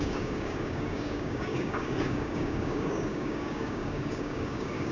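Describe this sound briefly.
Subway car running along the track, heard from inside the car: a steady rumble with a few sharp clicks and knocks.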